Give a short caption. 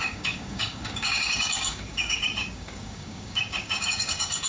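Great tit nestlings in a nestbox calling, heard through a television speaker.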